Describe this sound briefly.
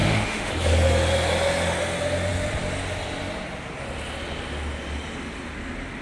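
A motor vehicle passing close on a city street.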